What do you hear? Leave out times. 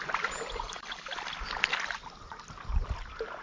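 Shallow creek water trickling and sloshing, with small splashes and low bumps of the water on the microphone, as a wading angler moves while playing a fish.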